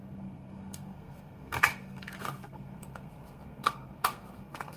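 Handheld scalloped-circle paper craft punch cutting through cardstock: a sharp snap about two seconds in, then several lighter plastic clicks as the punch is handled, over a faint steady low hum.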